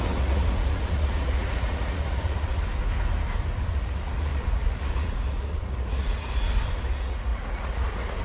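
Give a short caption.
Wheels of a mostly empty freight train's container cars rumbling and clattering over the rails as they roll past, with a few clanks.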